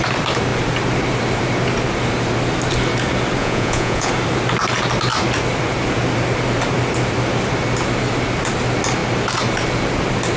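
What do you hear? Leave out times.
Typing on a computer keyboard: a few short clusters of key clicks with pauses between them, over a faint steady low hum.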